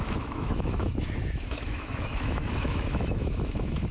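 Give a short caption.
Loud wind buffeting a camera microphone at speed, with the rumble and rattle of a mountain bike rolling down a dirt flow trail, easing off briefly now and then.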